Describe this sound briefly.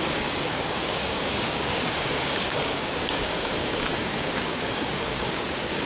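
Steady rush of a creek running, with a few sharp clicks.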